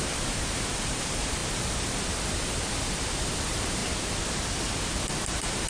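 Steady hiss of background room noise, then a quick run of five or six light, sharp clicks in the last second.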